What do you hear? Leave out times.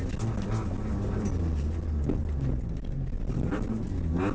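Rally car's engine heard from inside the cabin.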